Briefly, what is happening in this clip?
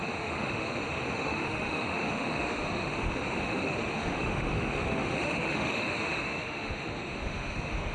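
Hurricane storm-surge surf washing over a flooded road and breaking along the shore: a loud, steady rush of churning water, with wind buffeting the microphone.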